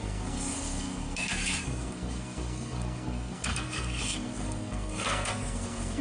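Kitchen utensils clattering and scraping against a pan and dishes in three short bursts, about one, three and a half and five seconds in, over a low steady hum.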